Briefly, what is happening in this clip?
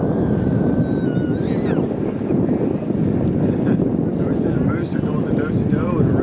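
Steady wind buffeting the microphone outdoors, a dense low rumble.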